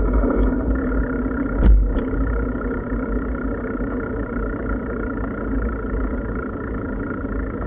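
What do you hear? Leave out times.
Bicycle riding: a steady, muffled rumble of tyres and wind, with occasional sharp knocks from bumps.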